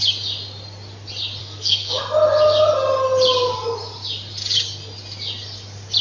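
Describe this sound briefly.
Dawn chorus: many small songbirds chirping and trilling without pause.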